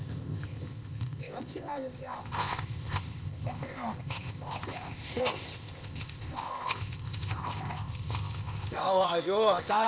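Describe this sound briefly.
A steady low motor hum.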